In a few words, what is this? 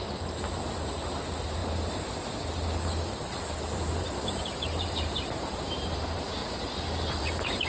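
outdoor ambience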